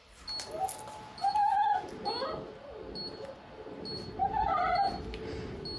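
High-pitched cries of a pet animal, four in about five seconds, two of them drawn out.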